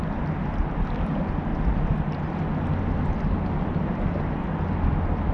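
Wind buffeting the microphone in a steady low rumble, with a few faint light ticks.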